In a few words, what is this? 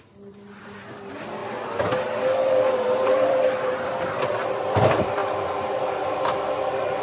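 vacuum cleaner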